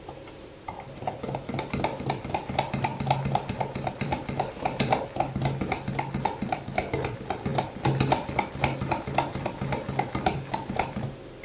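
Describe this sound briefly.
Cake batter being beaten in a mixing bowl.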